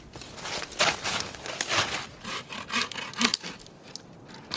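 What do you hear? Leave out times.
A saw cutting through evergreen branches in runs of quick back-and-forth strokes, with short pauses between cuts.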